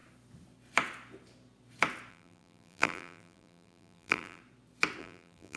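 Kitchen knife slicing a peeled banana, each cut ending in a sharp tap of the blade on the cutting board: seven cuts, about one a second.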